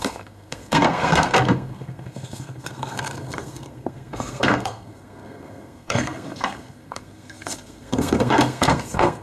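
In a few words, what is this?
plastic toy bricks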